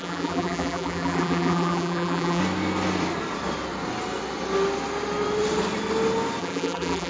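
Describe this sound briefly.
Inside a city transit bus under way: the diesel engine and original Voith automatic transmission running.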